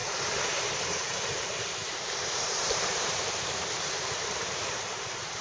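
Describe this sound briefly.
Ocean surf washing and breaking on a beach in slow, rising and falling surges, with wind buffeting the microphone.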